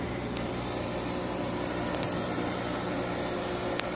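Steady electrical hum with an even hiss from running aquarium equipment such as filters and air pumps, with a single faint click about four seconds in.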